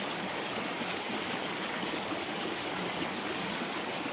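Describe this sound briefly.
Shallow rocky stream rushing over stones: a steady wash of water noise.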